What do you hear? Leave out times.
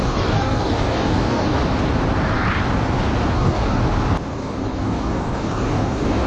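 Vehicle engine running steadily at cruising speed, with road and wind noise.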